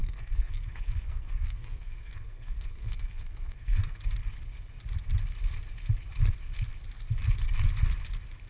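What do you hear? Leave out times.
Mountain bike riding fast down rough dirt singletrack, heard through wind rumble on the camera's microphone, with the rattle and knocks of the bike over the ground.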